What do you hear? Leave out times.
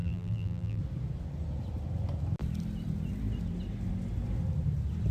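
Outdoor ambience: a steady low rumble with faint bird chirps coming in short runs.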